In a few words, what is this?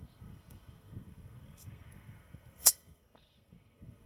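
golf club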